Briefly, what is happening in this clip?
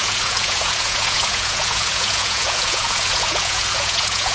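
Water cascading down a stone-clad wall into a swimming pool.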